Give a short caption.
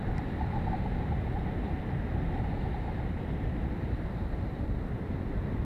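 A touring motorcycle on the move: engine and wind rushing over the microphone in a steady rumble.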